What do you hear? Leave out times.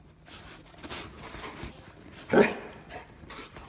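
White retriever puppy making short dog sounds at irregular intervals: pants, whines and small barks.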